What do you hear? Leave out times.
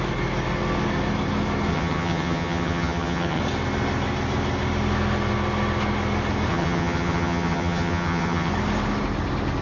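An engine running steadily beside a car hauler trailer.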